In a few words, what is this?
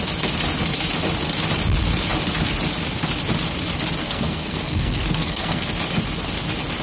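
hail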